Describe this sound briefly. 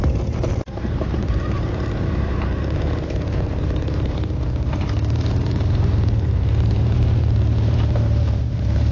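A motor vehicle engine running steadily with a deep, low sound.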